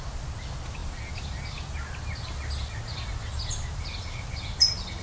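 Several small birds chirping in short, scattered calls over a steady low rumble of outdoor background noise.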